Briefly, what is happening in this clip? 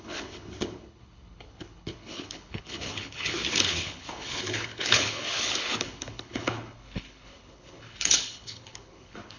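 Cardboard box being opened by hand: cardboard rubbing and scraping.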